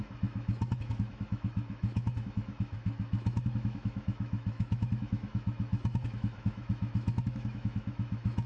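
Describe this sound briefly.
Exhaust note of a 1964 Royal Enfield G2 Bullet 350's single-cylinder four-stroke engine idling steadily, an even beat of exhaust pulses at one unchanging pace.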